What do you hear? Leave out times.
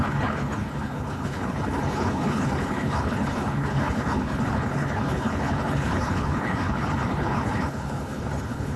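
Heavy machinery in a plastic-recycling workshop running steadily with a continuous hum.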